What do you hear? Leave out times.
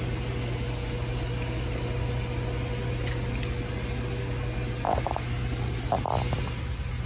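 A steady low hum.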